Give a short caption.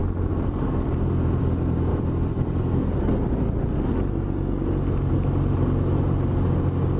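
BMW R nineT Racer's 1170 cc air/oil-cooled boxer twin running under way at moderate revs, a steady low drone.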